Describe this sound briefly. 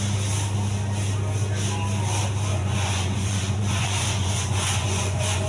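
Hand scrubbing of a ceramic tile floor to lift cement and paint stains.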